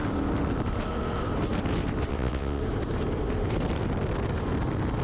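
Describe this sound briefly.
KTM 690 Enduro's single-cylinder engine running under heavy wind noise on the microphone as the motorcycle slows on a dirt track from about 75 to about 35 km/h.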